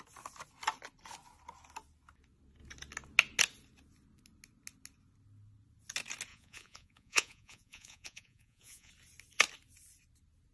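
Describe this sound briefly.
Makeup packaging being unwrapped by hand.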